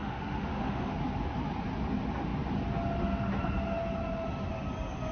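Tokyo Metro 05 series electric train running, heard from inside the passenger car: a steady rumble of wheels on rail, with a faint motor whine that slowly falls in pitch.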